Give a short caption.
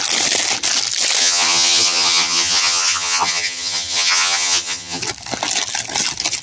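Clear plastic shrink wrap being torn and peeled off a Blu-ray case.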